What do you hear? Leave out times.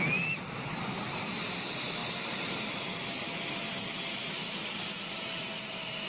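F-16 fighter's jet engine running at full power with the afterburner lit during a ground run, a loud steady rushing noise.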